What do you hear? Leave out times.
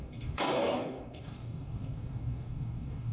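.22 Walther GSP target pistol shots, each echoing off the range walls.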